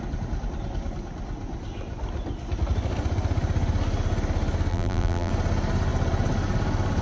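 Motorbike engine running with a steady low note, getting louder about two and a half seconds in.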